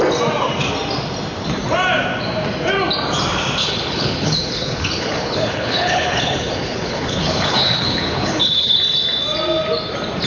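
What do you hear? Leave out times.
Basketball bouncing on a hardwood gym floor during play, with players' voices and chatter echoing in a large hall.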